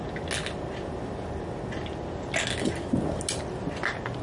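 A man drinking from a soda can: sips and swallows, with several short sharp clicks and smacks spread through, the loudest about three and a half seconds in.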